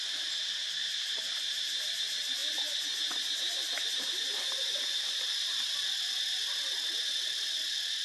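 Steady chorus of insects, a dense high buzz that holds at an even pitch and level without a break.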